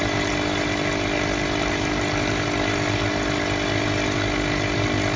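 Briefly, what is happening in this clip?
Aquarium air pump humming steadily, with air bubbling through the water of a glass fish bowl.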